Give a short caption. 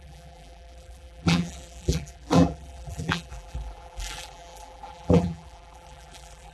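Wooden rolling pin knocking and thudding against a floured silicone baking mat while pastry dough is rolled out thin: about eight separate knocks, unevenly spaced, with quiet between them.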